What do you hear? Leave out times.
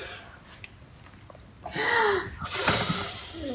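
Young children's breathy laughing and huffing.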